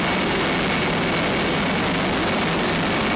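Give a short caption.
Three-engine CH-53E Super Stallion helicopter running on the ground with its rotor turning.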